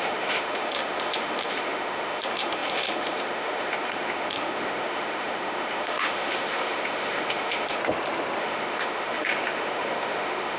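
A cat crunching dry kibble from a bowl: small irregular crunches and clicks, with one sharper click about six seconds in.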